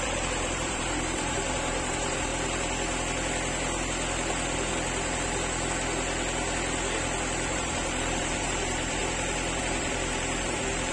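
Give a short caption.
An engine running steadily at constant speed, a continuous low drone that does not change.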